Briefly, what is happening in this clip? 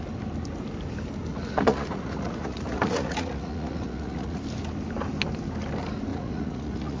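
A gill net being hauled by hand out of the river over the side of a small wooden boat, with intermittent splashes and dripping water as the wet mesh comes aboard. Under it runs a steady low hum.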